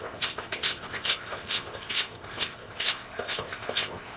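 Rhythmic scraping of a utensil stirring a thickening soy-milk béchamel in a saucepan, about two to three strokes a second.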